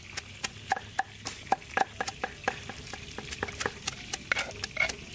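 Metal spoon scraping and tapping against a stone mortar as pounded paste is scooped out onto a metal tray: a run of light, ringing clicks, about three a second.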